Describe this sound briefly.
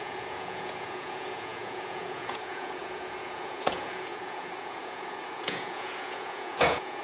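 Scattered light knocks and taps, about ten of them, as pita breads are turned and lifted out of a dry nonstick pan by hand. A steady hum runs underneath.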